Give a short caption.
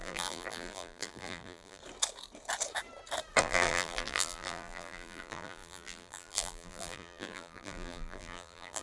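Three people crunching and chewing crisp, tube-shaped ngaprum makak snacks eaten straight off their plates without hands: a dense, irregular run of crunches.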